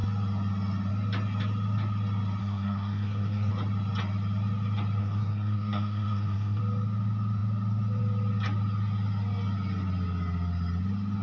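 Diesel engine of a Hitachi log-grapple excavator running steadily under hydraulic load, its pitch sagging about nine seconds in and then recovering as the machine strains to lift heavy logs. Sharp knocks come every second or two.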